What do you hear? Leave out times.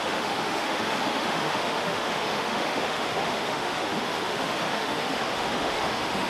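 Small creek rushing over rocks, a steady wash of whitewater, the water running faster than normal.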